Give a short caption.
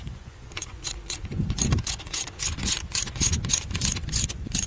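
Socket ratchet wrench clicking in short strokes as the bolts on a hand tractor's gearbox cover are tightened.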